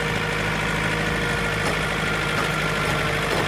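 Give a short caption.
Tractor engine running steadily while plowing snow with a front loader blade.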